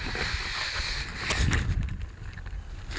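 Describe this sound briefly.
Rustling, scraping and clicking handling noise picked up by a model rocket's onboard video camera microphone as the rocket is lifted out of the grass and carried. The noise comes in uneven surges with scattered sharp clicks.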